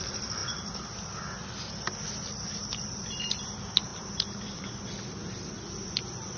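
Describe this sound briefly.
Insects trilling steadily at a high pitch, the trill pulsing on and off.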